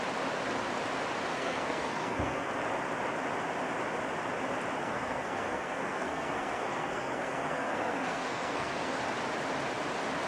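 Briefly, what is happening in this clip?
Heavy rain pouring steadily, a dense even hiss of drops falling on leaves and waterlogged ground.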